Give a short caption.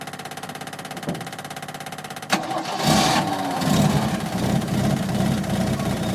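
1951 Willys Jeep engine: a steady rapid ticking.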